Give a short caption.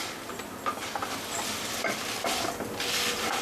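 A wooden spatula stirring and scraping dry red chillies as they roast in a little oil in a nonstick pan: repeated rustling, scraping strokes over a sizzle.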